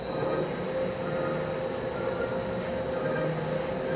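Dynamic-series oil country lathe spindle and geared headstock spinning up after being switched on, then running steadily. It is a noisy machine hum carrying one steady tone, and it grows louder over the first second.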